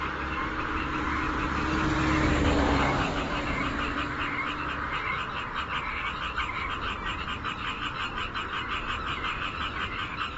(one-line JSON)
{"title": "南迴公路421K, Taimali Township - Traffic and Frog sound", "date": "2018-04-14 06:00:00", "description": "Beside the road, Traffic sound, Frog croak, Sound of the waves\nBinaural recordings, Sony PCM D100+ Soundman OKM II", "latitude": "22.48", "longitude": "120.95", "altitude": "23", "timezone": "Asia/Taipei"}